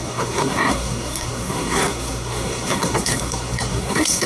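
Palm gouge cutting into tree bark by hand: a few faint short scraping strokes, the sharpest about four seconds in.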